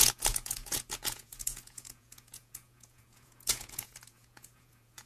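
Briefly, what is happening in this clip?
Foil trading-card pack wrapper crinkling and tearing in bursts as it is worked open by hand.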